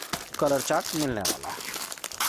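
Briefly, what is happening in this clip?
Plastic packaging crinkling and rustling as clothes in plastic bags are handled, with a person talking over it.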